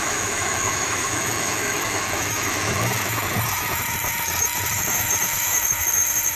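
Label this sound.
passenger train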